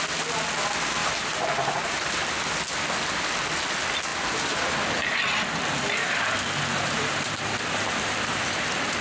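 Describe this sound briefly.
Steady sizzling from hot oil frying in a large plov cauldron.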